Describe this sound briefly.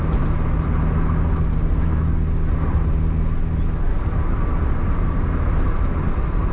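A vehicle's engine running at steady revs while driving, with road and wind noise.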